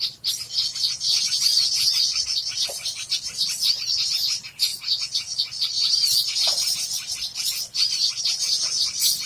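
Bird-lure recording of small songbirds calling: a dense, unbroken run of rapid, high-pitched chirps and twitters.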